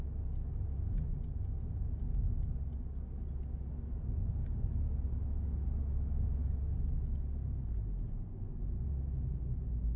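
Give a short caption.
Honda Civic Type R EP3's four-cylinder engine with an HKS exhaust droning steadily while cruising, heard from inside the cabin.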